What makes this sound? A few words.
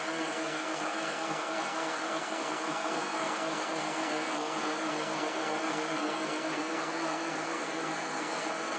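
blender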